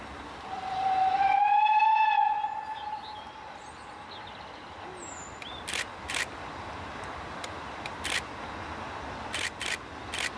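Steam locomotive whistle: one long blast about half a second in, rising slightly in pitch. It is followed by a few short, sharp hisses of steam exhaust as the engine works towards the camera.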